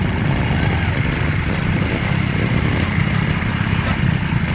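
ATV (quad bike) engines running, a steady low rumble.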